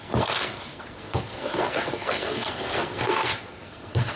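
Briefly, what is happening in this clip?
Scattered knocks, clicks and rustles of kitchen things being handled and set down.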